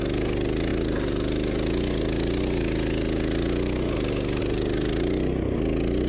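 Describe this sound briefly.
Power King walk-behind stump grinder running at full throttle while grinding out a palm stump, with a dense grinding hiss over the engine.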